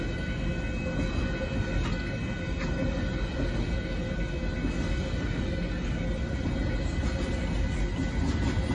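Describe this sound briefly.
Union Pacific mixed freight train's cars rolling past a grade crossing: a loud, steady rumble and rattle of wheels on rail, with thin steady high tones running over it.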